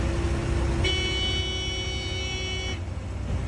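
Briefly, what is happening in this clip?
Diesel bus engine running steadily under way.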